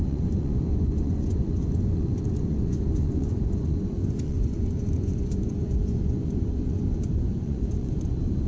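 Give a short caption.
Airliner cabin noise on final approach with the landing gear extended: a steady, even rumble of engines and airflow with a faint steady hum through it.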